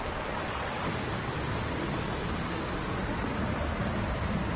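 Steady rushing of stream water flowing among rocks after a rain shower, an even noise with a low rumble underneath.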